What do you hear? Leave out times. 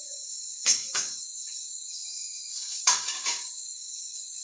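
A steady, high-pitched chorus of crickets trilling at night.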